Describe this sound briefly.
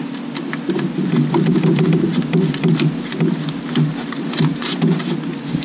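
Irregular light metallic clicks and taps from a socket tool and bolts being fitted to a vacuum-pump block-off plate on the engine's cylinder head, over a steady low rumble.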